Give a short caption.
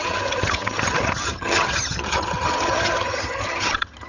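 Whine of an RC4WD Trail Finder 2 scale crawler's electric motor and geartrain as it drives.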